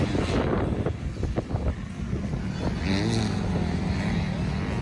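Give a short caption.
Several dirt bike engines revving up and down as the bikes ride and turn, their pitch rising and falling over one another.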